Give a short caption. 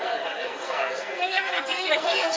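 Many people chatting at once in a hall: overlapping conversations.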